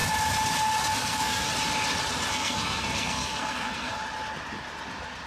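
BNSF diesel freight train rumbling and clattering away, fading steadily as it goes. A steady high whine runs through it and dies out about four and a half seconds in.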